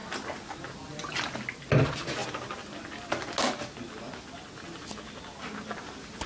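Handling noises as a mouthwash bottle and a phone are moved about: faint rustles and small clicks, with two sharp knocks, the first the loudest, nearly two seconds in and about a second and a half later.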